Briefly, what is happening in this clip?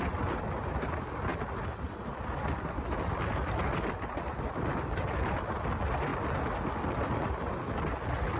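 Wind buffeting the microphone held out of a moving passenger train's window, over the steady running rumble of the coach's wheels on the rails.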